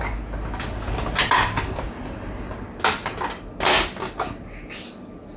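Sewing machine's plastic housing covers clicking and knocking as they are handled and fitted back on during reassembly: a handful of separate sharp clicks, the loudest about three and a half seconds in.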